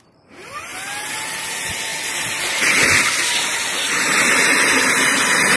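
Xiaomi Mijia handheld cordless vacuum cleaner switching on: its motor whine rises in pitch and levels off under a loud rush of air. It gets louder about halfway through, then cuts off suddenly near the end.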